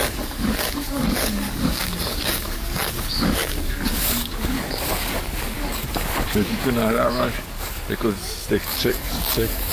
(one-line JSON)
{"title": "cisařský ostrov", "description": "two horses on the island near Troja", "latitude": "50.11", "longitude": "14.42", "altitude": "187", "timezone": "Europe/Berlin"}